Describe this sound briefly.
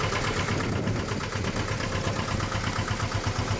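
Tour boat's engine running steadily, heard from on board, with a fast, even pulse.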